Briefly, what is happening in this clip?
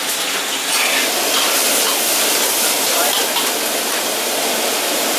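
Stir-frying in a wok over a high gas flame: a steady, loud sizzle, with a metal ladle clacking and scraping against the wok.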